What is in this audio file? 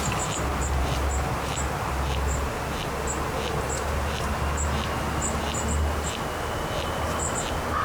Soundscapes > Nature
Cedar waxwing near a cemetery
Cedar waxwings in trees and bushes nearby a cemetery. Tascam DR-60 LOM Uši Pro (pair)